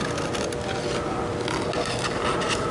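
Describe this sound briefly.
Small scissors cutting through a paper index card: irregular snips and scraping of the blades through the card, with occasional sharp clicks.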